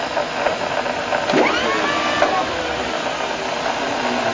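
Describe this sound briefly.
Steady whirring hum and hiss of running vintage military aircraft radio equipment, the dynamotor power supplies of the transmitters.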